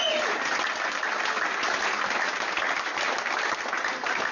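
Audience clapping, dense and continuous.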